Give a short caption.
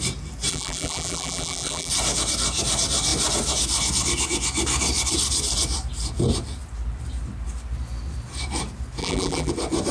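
Quick, steady back-and-forth rubbing strokes by hand on a part of an antique Stanley Bailey No. 27 transitional plane during its clean-up. The rubbing comes in runs broken by short pauses.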